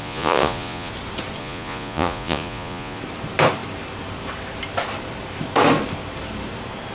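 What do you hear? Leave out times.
Bakery equipment being handled and set down: about eight separate knocks and clatters.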